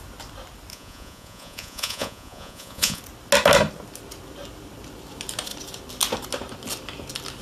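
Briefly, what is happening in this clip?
Scissors snipping open a small foil powder packet, with the packet crinkling in the hands: a scatter of short clicks and crackles.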